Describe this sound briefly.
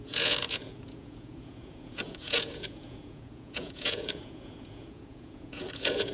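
Kitchen knife slicing small gizzard shad fillets into sashimi strips on a cutting board: irregular knocks of the blade on the board and a few louder short scraping strokes, over a steady low hum.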